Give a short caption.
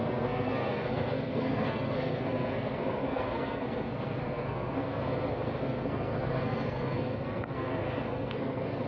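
Police helicopter flying overhead.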